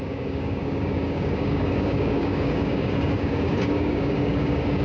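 Inside a truck's cab while driving: a steady engine drone and road rumble with a low, even hum, growing slightly louder over the first couple of seconds. A faint click is heard about four seconds in.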